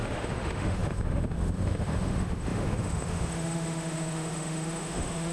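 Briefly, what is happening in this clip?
Wind rushing over an FPV RC aircraft's onboard microphone, with the aircraft's motor and propeller droning and a faint steady high whine.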